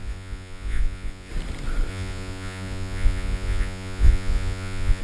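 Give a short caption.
Wind buffeting an action camera's microphone during a downhill ski run, a low rumble that swells and fades, with skis sliding over packed snow and a few faint scrapes.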